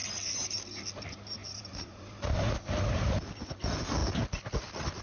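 Ultrasonic dental scaler running against a dog's tartar-coated teeth: a thin high-pitched whine with water spray and short scraping clicks of the tip on the teeth. For about a second near the middle the whine drops out under a louder rushing noise.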